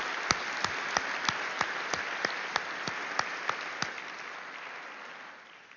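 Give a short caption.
Audience applauding.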